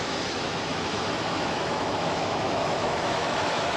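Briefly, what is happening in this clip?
Boeing 737-400's twin CFM56-3 turbofan engines at taxi power.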